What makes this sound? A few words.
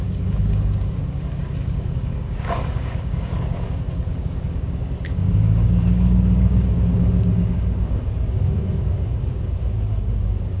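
rumble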